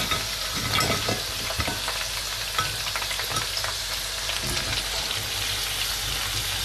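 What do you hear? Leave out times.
Chicken pakoras deep-frying in hot oil: a steady sizzle, with short clicks and scrapes of a wire spider skimmer lifting the finished pieces out of the kadai.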